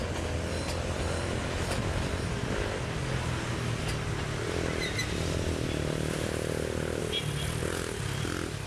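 Motorcycles passing on the road, one engine note swelling from about two and a half seconds in and fading out near the end, over a steady low rumble.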